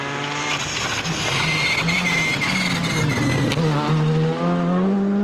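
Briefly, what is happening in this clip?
R5 rally cars with 1.6-litre turbocharged four-cylinder engines driven flat out on a loose-surface stage, the engine note climbing and dropping in steps at each quick upshift.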